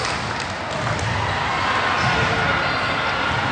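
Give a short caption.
Indoor volleyball match in a large echoing gym: sneakers squeaking on the court floor and a few sharp ball hits and bounces, over steady crowd chatter.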